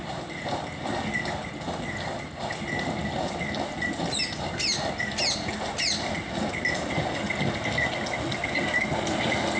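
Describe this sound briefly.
Hooves of a yoked pair of Ongole bulls clopping on a tarmac road at a walk as they drag a tyre behind them, in an even run of steps.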